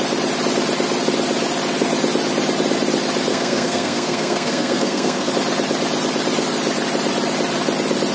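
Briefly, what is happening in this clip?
Engine-driven bench circular saw, its blade modified for ripping fibrous timber, running steadily while planks are fed lengthwise through it.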